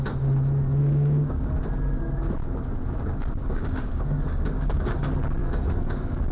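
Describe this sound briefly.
A car driving, its engine and tyre noise heard from inside the cabin through a dashcam.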